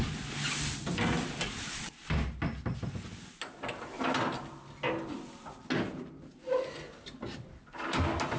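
Irregular knocks and clunks, about a dozen spread unevenly, as a soccer shoe is handled and set into a shoe-sole press. A low steady hum runs underneath at the start and again near the end.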